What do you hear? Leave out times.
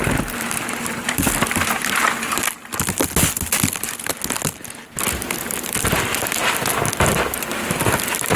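Boots crunching through deep snow, an irregular run of footsteps and kicks with a few louder stamps.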